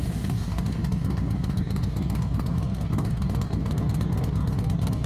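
Motorcycle engine running steadily, a low, rapid beat.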